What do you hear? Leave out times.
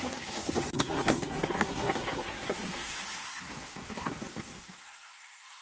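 River water rushing through shallow rapids around a tandem kayak, with paddle splashes and wind on the microphone.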